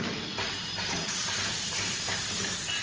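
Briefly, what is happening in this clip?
Pneumatic automatic bag-filling machine running: a steady, loud air hiss with frequent clicks and clacks of its actuators as the rotary table works.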